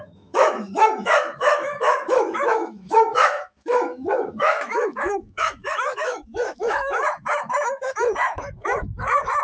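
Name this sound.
dog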